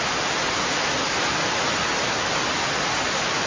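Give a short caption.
Heavy rain pouring steadily, a dense, even hiss with no thunderclaps.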